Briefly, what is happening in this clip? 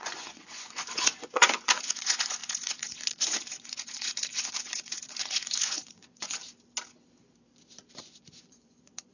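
Packaging being torn open and crinkled as a hard drive is unpacked.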